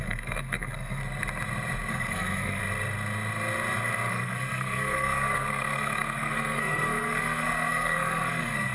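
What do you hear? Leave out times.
Motor vehicle driving, rattling and jolting over a rough gravel dirt track.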